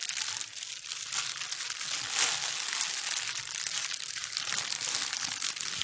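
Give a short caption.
Plastic bags being crumpled and crinkled without pause: a dense, crisp rustle that swells and eases but never stops.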